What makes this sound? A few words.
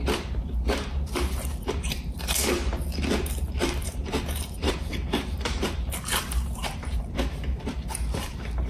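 chewing chips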